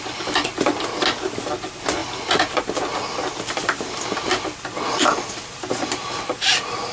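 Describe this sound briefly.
Small screwdriver turning long screws through an elevator control horn: faint, irregular clicks and ticks.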